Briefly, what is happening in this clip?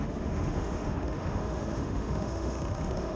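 Paramotor engine and propeller running under heavy wind rush on the microphone.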